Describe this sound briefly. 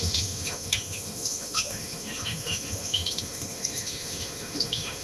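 Stuffed okra frying in hot oil with mustard seeds.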